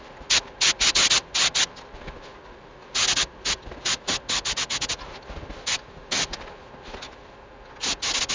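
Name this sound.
spray gun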